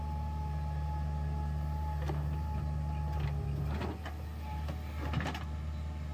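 JCB 3DX backhoe loader's diesel engine running steadily under load with a high hydraulic whine, and a cluster of clattering knocks from about three and a half to five seconds in as the bucket dumps soil and clods into the dumper's steel body.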